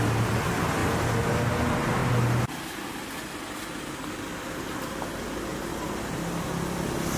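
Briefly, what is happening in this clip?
Steady road-traffic and engine noise with a low hum.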